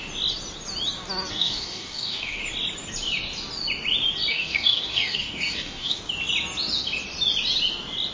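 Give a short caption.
A dense chorus of small birds chirping and twittering, many short high calls overlapping without a break.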